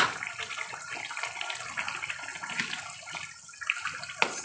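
Thick tomato-based stew bubbling in a pan while a wooden spatula stirs through it, with a sharp knock just after the start and another near the end.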